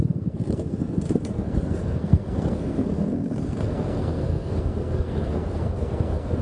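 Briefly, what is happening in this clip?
Honda Vario 125 single-cylinder scooter riding steadily at road speed, with continuous engine and road rumble.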